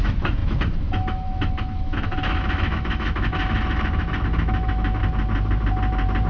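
2005 Duramax LLY V8 turbo-diesel catching on a cold start at about −8° and running rough with a rapid, steady clatter of knocks, heard from inside the cab. It is firing on only a few cylinders, a rough cold start that the owner takes as a sign that the glow plugs are still not heating.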